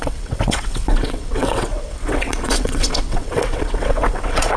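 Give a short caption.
Biting and chewing of a frozen blue ice pop set with basil seeds: continuous crisp crunching with many sharp, irregular cracks as the ice breaks between the teeth.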